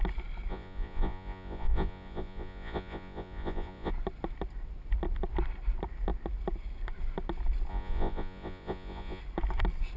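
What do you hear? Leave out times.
Handlebar-mounted camera on a mountain bike riding a rocky dirt trail. The bike rattles, with frequent sharp knocks as the tyres hit rocks and ruts over a low rumble.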